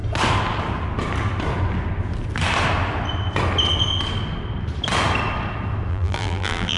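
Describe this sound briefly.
Badminton rallying.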